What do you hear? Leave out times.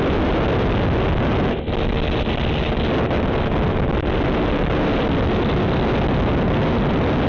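Dirt bike engine running at road speed, heard under heavy wind roar on a point-of-view camera's microphone.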